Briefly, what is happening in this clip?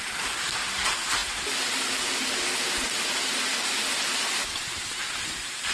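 Shrimp, round zucchini and onion sizzling in butter in a stainless steel frying pan while a spatula stirs them, scraping and clicking against the pan.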